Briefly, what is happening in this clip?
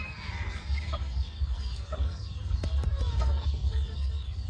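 A clutch of baby green parakeets calling together in a dense, rapid, high chatter.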